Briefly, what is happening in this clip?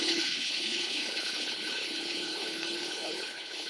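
A motor vehicle engine running.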